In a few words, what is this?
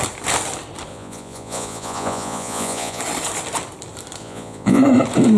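plastic bag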